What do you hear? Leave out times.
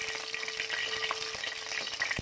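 Dried red chillies sizzling and crackling in hot coconut oil in an aluminium pan, stirred and scraped around by a wooden spatula. A faint steady hum comes and goes underneath.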